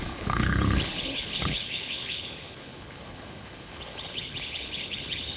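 A wild animal gives one loud, low grunt about half a second in, over a fast, evenly repeating high chirping in the background.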